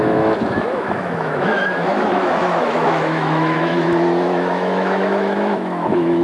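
A rally car's engine running hard at high revs, the pitch held and then stepping down as it shifts gear, with the tyres working on tarmac. The note breaks and the level dips near the end.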